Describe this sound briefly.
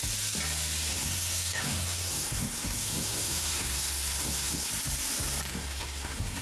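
Diced potatoes frying on a hot Blackstone flat-top griddle, with water squirted from a squeeze bottle hissing into steam on the hot steel.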